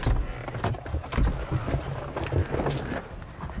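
Irregular knocks, thumps and clicks from handling in and around a car, about five or six of them, the loudest about one and a half seconds in.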